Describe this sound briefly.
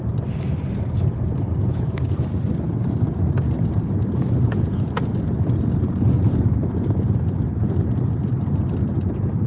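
Engine and tyre noise heard inside a moving car's cabin.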